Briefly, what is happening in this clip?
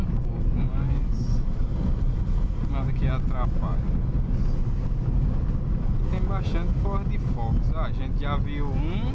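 Steady low rumble of a Ford Focus 2.0 on the move, heard from inside the cabin: road and engine noise.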